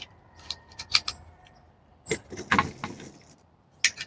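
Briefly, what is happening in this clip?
Metallic clicks and clinks of .45 ACP cartridges being pressed one at a time into a 1911 pistol magazine, at an irregular pace.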